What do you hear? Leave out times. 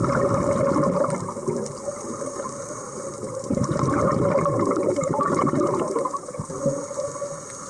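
Scuba diver breathing underwater through a regulator.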